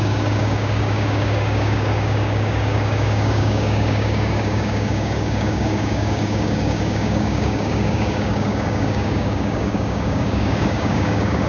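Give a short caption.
Mahindra 595 Turbo diesel tractor engine running steadily under load while driving a straw reaper, with the reaper's machinery adding a broad whirring noise over the engine's deep hum.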